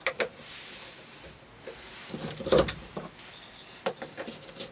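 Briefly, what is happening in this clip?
Hands resetting a rope-cutting test rig: knocks and clicks of a wooden block and the rig's clamp, with faint rustling of rope being fed into the holder.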